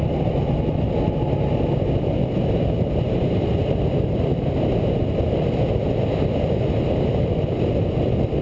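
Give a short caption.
Onboard sound of a racing pickup truck at speed on a short oval: its engine running hard at nearly constant revs, mixed with heavy wind and road noise on the truck-mounted camera. The sound stays loud and steady, with hardly any rise or fall in pitch.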